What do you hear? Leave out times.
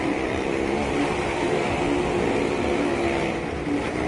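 Small car's engine running steadily at high revs as it circles the vertical wooden wall of a well-of-death drum.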